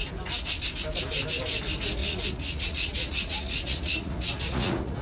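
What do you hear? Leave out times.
Quick, even hand-scrubbing strokes on a metal wheel-hub part.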